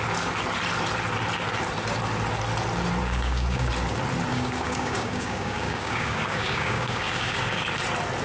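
Chicken fillets and zucchini simmering in oyster sauce in a frying pan, the sauce bubbling with a steady fizz of fine crackles and pops. A dull low bump comes about three seconds in.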